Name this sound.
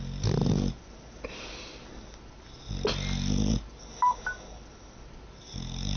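dog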